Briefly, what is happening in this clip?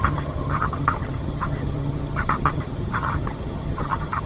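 A pen scratching on paper in short, separate strokes as digits are written out, over a steady low rumble.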